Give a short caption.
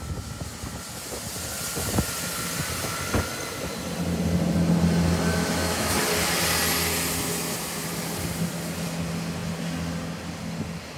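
A GWR Class 165 Turbo diesel multiple unit pulling away and passing close by, its underfloor diesel engines working under power with a steady drone and hiss.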